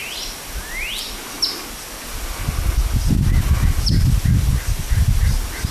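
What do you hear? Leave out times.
Songbirds calling over and over outdoors.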